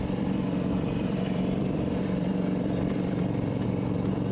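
Engine of a Toro Proline 36-inch commercial walk-behind mower running at a steady speed as the mower is walked across the lawn.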